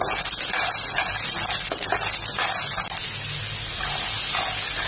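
Soaked black chickpeas sizzling in a little hot oil in a nonstick pan as a slotted spatula stirs them, with scattered clicks and scrapes for the first three seconds, then a steady sizzle. The chickpeas are being roasted until crisp.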